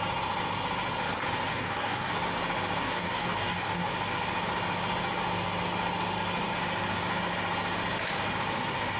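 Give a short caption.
Boutelje Honey Auger running steadily as it grinds crystallised honey, a continuous machine hum with a high whine. A few sharp clicks come at irregular moments.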